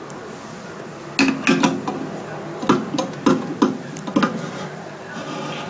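A run of about eight sharp clicks and light knocks over some three seconds, starting about a second in: hard parts of a pod espresso machine being handled.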